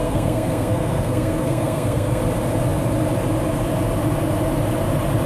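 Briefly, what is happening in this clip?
Steady rush of air in a sailplane's cockpit in flight.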